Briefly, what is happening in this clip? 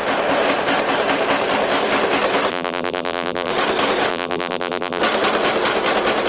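Wire nail making machine running, a continuous fast mechanical clatter of rapidly repeating strokes.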